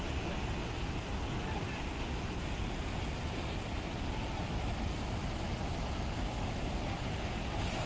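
Water falling over a dam's overflow, swollen with monsoon rain, making a loud, steady rush without let-up.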